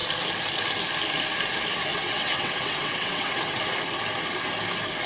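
Water running steadily from a kitchen tap, shut off abruptly near the end.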